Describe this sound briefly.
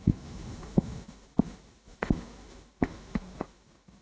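Stylus tapping and scraping on a drawing tablet while a circuit diagram is drawn: a dozen or so irregular light taps with faint scratching between them.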